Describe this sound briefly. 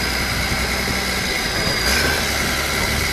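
Army truck's engine running as the truck drives slowly, heard from its open cab.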